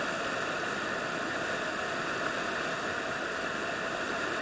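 River whitewater rapids rushing steadily, an even roar of churning water.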